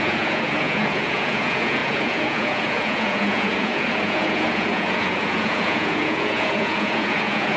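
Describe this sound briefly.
Portable smoke-ejector blower running steadily, a loud even rush of air with a low hum underneath, ventilating smoke out of a burned room through a flexible duct.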